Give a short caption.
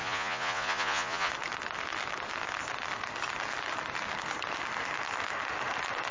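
Cats crunching dry kibble from plates on the ground: a dense, irregular patter of small crunching clicks over a steady hiss.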